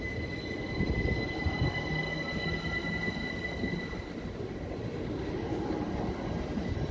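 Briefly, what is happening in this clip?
Class 387 Electrostar electric multiple unit rolling slowly past along the platform, its running gear rumbling under a high, steady squeal.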